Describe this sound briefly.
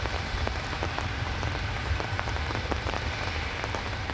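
Boeing 737-800 airliner's CFM56-7B jet engines as it comes in to land and rolls past.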